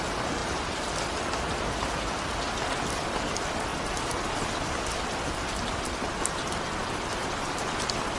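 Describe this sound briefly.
Steady rain: an even hiss with many small, sharp drop ticks scattered through it.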